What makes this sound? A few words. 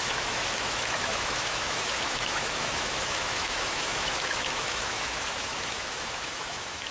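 rain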